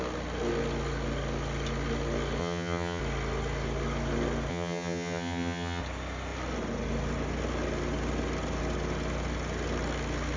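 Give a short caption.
Vermeer SC252 stump grinder's 35 hp Kohler engine running steadily.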